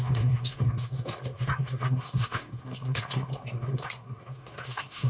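Kitchen tap water running over a dishwasher's mesh drain filter into a stainless steel sink, splashing and spattering as the filter is turned under the stream and scrubbed with a brush. A low hum swells and fades underneath throughout.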